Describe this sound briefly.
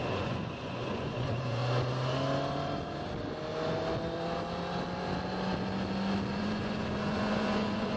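Kawasaki ZX-6R Ninja's inline-four engine heard onboard over wind noise.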